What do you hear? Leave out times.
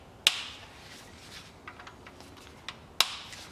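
Camshaft bearing cap bolts on a Toyota 3S-FE twin-cam cylinder head being broken loose in turn with a wrench.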